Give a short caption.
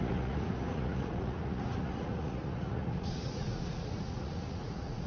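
Steam tank locomotive running past and away along the track, its noise fading steadily as it goes.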